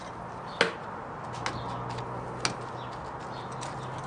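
Three sharp clicks, the loudest about a second in, as loose mortar is picked out of the open, cracked joint above a window lintel with a gloved hand. A steady low hum runs underneath.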